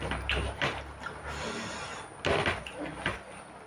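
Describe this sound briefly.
Close-up eating sounds: fingers mixing and squeezing rice on a plate while he chews with his mouth, a few sharp wet smacks standing out.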